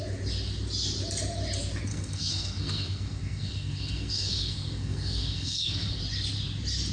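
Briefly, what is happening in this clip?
Small birds chirping, with many short high chirps throughout.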